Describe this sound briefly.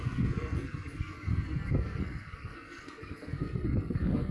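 Uneven low rumbling background noise.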